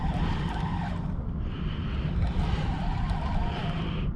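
Spinning reel cranked in short spurts against a bent rod, its gears giving a wavering whirr that stops and starts about every second, over a low rumble of wind on the microphone. The line is snagged on a rock.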